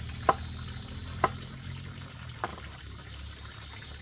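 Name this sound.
water tap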